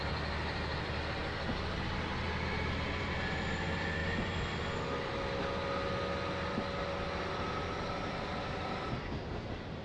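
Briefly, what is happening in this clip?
KiHa 40 diesel railcar's engine working under power, heard from inside the car over the rush of wheels on rail.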